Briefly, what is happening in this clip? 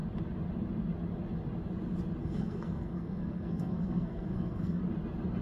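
Steady low rumble of distant city traffic, with a few faint ticks.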